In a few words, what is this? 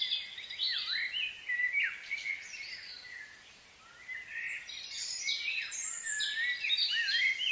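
bird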